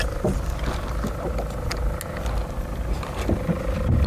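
Fishing boat's engine running steadily, a low rumble with a steady hum over it. A sharp click about two seconds in, and a few low knocks near the end.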